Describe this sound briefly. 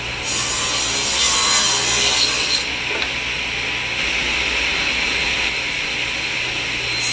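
Table saw running and cutting a glued-up hardwood panel, the noise rising during each pass through the blade.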